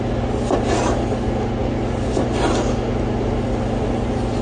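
Chef's knife slicing a soft dill pickle lengthwise into spears on a plastic cutting board. Quiet cutting sounds with two light taps of the blade on the board, near the start and about halfway through, over a low steady hum.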